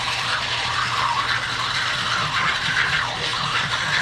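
Teeth being brushed with a manual toothbrush: repeated back-and-forth scrubbing of the bristles.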